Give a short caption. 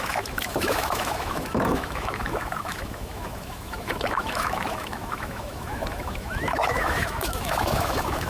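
Kayak on the water: paddle splashes and water sloshing, with irregular sharp clicks and knocks.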